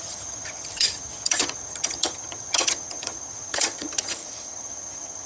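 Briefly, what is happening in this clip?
Hard plastic clicks and knocks as toy wheelie bins are handled and hooked onto the rear lifter of a Bruder toy garbage truck.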